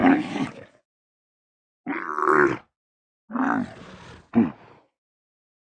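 Camel grunting: three calls of about a second each, spaced by short silences, and a short call falling in pitch right after the third.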